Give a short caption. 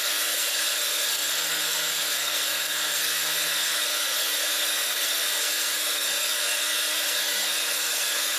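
Silca 007-A portable key duplicating machine running, its motor and cutter wheel giving a steady high whine after rising to speed in the first moment.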